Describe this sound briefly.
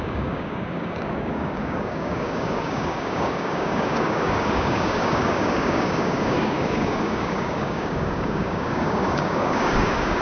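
Ocean surf breaking and washing over a rock platform, with wind buffeting the microphone.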